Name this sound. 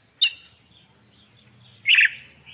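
cardinal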